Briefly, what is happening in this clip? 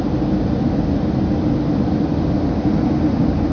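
Jet airliner cabin noise in flight, heard from a window seat: a steady, loud rush of engine and airflow noise with a low hum running under it.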